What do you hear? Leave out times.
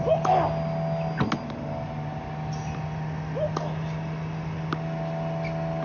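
Slinger Bag tennis ball machine running with a steady hum.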